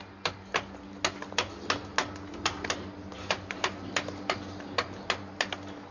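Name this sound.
mallet and chisel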